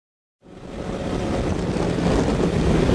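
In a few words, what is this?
motorcycle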